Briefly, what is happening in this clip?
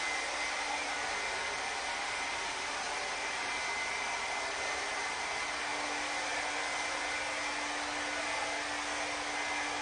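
Hair dryer blowing steadily: an even rushing noise with a faint high whine.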